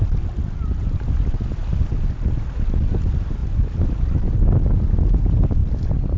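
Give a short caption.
Wind buffeting the microphone, a loud low rumble, over small lake waves lapping at the shore.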